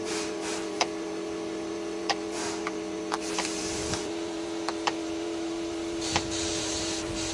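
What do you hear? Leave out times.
A steady hum at a few fixed low pitches, like a small motor or electrical device, with scattered sharp clicks and ticks throughout.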